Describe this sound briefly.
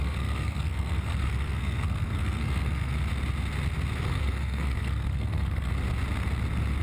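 Piper Cub's engine and propeller running steadily in flight, heard from inside the cabin.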